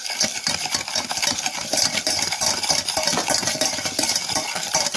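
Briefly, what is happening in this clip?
Eggs and sugar being beaten by hand in a bowl: fast, steady clicking and scraping of the whisk against the bowl.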